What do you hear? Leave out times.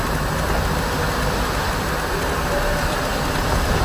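Inside a moving car on a wet road, engine and tyre noise make a steady low rumble and hiss.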